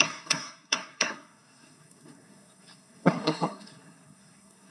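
Hammer blows on metal at a 2007 Nissan Murano's lower ball joint, about three a second, to free the ball joint stud; they stop after about a second. About three seconds in comes a short, louder clatter of metal.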